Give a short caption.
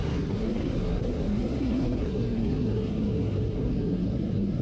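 Yamaha YZF-R125's single-cylinder four-stroke engine through a Danmoto aftermarket exhaust, held at steady high revs while riding, with wind rush.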